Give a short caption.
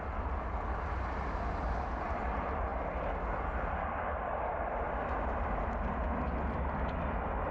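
Air China Airbus A330-200 twin-engine jet on its departure run, its engines giving a steady roar that grows slightly louder as it goes.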